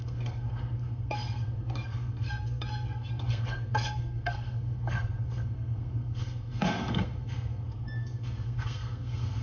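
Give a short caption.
A slotted wooden spatula scrapes thick chicken Alfredo sauce out of a nonstick skillet into a ceramic baking dish, with many light scrapes and clinks.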